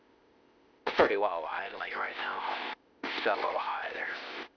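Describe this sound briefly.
A voice call over the aircraft's radio.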